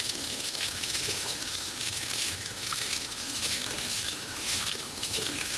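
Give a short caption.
Water running steadily from a tap or pipe and splashing as something is washed under it.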